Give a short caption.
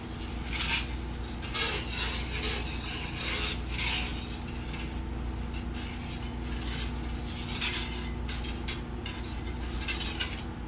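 A utensil scraping and stirring around the bottom of a metal skillet of beef broth, loosening the browned bits to deglaze the pan for gravy.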